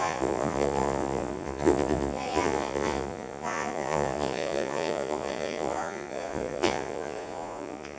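Steady background chatter of many voices in a bar room, with two sharp clicks, about two seconds in and near the end, from pool balls being struck on the table.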